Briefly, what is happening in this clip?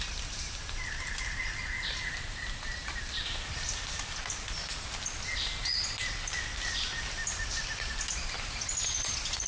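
Sharp-billed treehunter singing.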